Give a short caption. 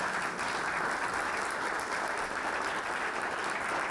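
A roomful of audience members applauding. The clapping starts all at once and keeps up steadily.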